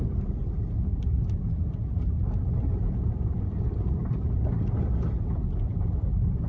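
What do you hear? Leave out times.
Steady low rumble of a car driving on snowy roads, heard from inside the cabin: engine and tyre noise with no distinct events.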